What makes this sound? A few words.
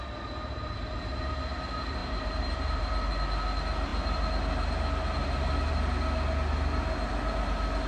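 diesel locomotive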